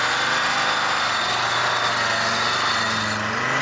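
UAZ-469 off-road vehicle's engine running under load as it drives through loose sand, with its revs rising near the end as it starts to climb a steep dirt bank.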